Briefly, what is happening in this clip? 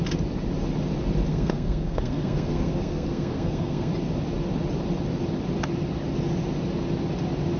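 Cabin noise of an Airbus A320-214 taxiing, heard from a window seat over the wing: the steady low hum of its CFM56 engines at taxi power.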